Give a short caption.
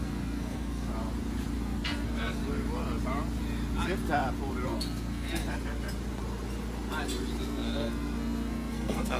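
Ford F-150 idling through a true-dual exhaust with high-flow catalytic converters, a steady low drone that holds throughout.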